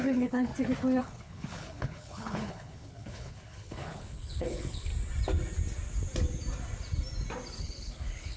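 Footsteps on steel stairs: irregular metallic knocks, about one a second, as hikers step down the steel steps and mesh landings of a steep mountain stairway. A short vocal sound comes right at the start.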